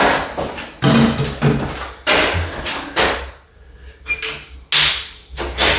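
Hand caulking gun being handled and pumped to lay construction adhesive on a panel: a string of sharp clunks and clicks, roughly one a second.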